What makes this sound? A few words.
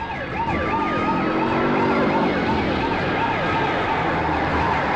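siren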